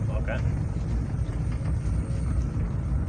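Steady low rumble of a car's engine and tyres heard from inside the cabin while driving, with brief voices.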